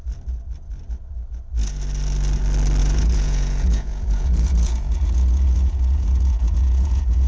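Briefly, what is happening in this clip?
Very deep, sustained bass notes from twin Kicker CVR 12-inch subwoofers on a Kicker ZX750.1 amplifier, playing hard enough to distort the recording and shake the car.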